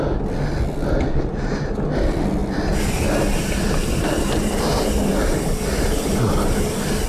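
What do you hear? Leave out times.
Steady rushing wind and road noise on a camera carried by a rider moving at racing speed.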